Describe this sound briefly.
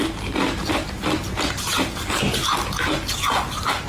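Biting into and chewing crisp green stick-shaped treats, with many sharp crunches coming in quick runs and a few louder bites.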